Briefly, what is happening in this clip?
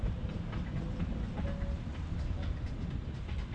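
Wind buffeting the microphone of a camera on a paraglider in flight: a steady, dense low rumble.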